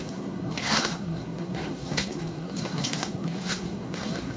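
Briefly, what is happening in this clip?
Aluminium foil crinkling and crackling while a fork and gloved hand shred a smoked pork shoulder resting in it.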